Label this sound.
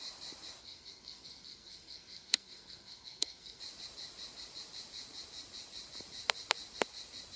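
insect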